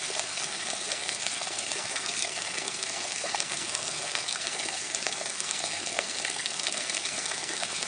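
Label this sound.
waterfall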